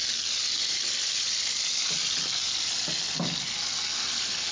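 Food sizzling steadily in hot pans on a gas range, with the heat just turned up to finish deglazing. One brief knock about three and a half seconds in.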